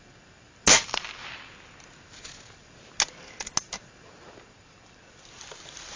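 A single shot from a Remington Vantage 1200 .177 break-barrel air rifle, a sharp crack about half a second in. A few quieter sharp clicks follow a couple of seconds later, then faint rustling.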